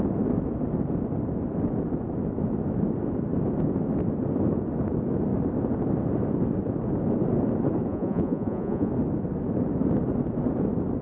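Kawasaki KLR650 dual-sport motorcycle cruising at a steady speed, heard as a steady rush of wind and road noise on a helmet-mounted camera, with a few faint ticks.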